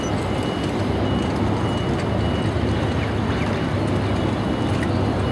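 Steady outdoor background noise with a low rumble and a few faint scattered clicks.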